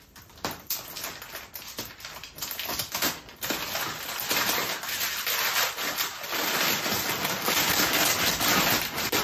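Scissors snipping through a large plastic poly mailer bag: sparse sharp clicks at first, then, from about three and a half seconds in, denser and louder crinkling and rustling of the plastic as the bag is cut along and pulled open.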